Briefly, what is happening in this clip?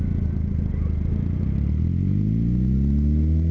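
Suzuki GSX-R750 motorcycle's inline-four engine running steadily at low revs.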